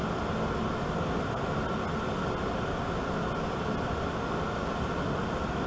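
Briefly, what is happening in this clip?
A steady, even rushing noise with a low rumble and no breaks, like air moving from a running blower.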